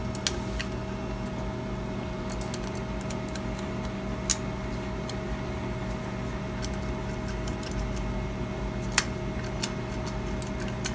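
Light clicks and ticks of plastic parts being handled: a 3D-printed PLA cylinder head with spring-loaded valves turned over in the hands, with a few sharper clicks among scattered lighter ones. A steady faint hum runs underneath.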